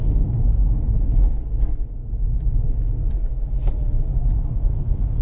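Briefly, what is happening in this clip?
Mazda RX-8 driving at steady speed: a continuous rumble of its rotary engine and tyres on the road.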